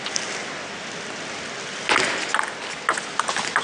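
Table tennis ball clicking off the rackets and the table as a rally gets under way. After two quiet seconds comes one loud double click, then a quick run of lighter clicks, a few each second.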